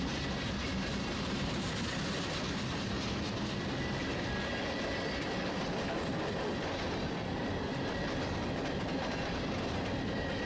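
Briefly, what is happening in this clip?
A loaded freight train's cars rolling past close by: a steady rumble of steel wheels on rail, with the clickety-clack of wheel sets crossing rail joints.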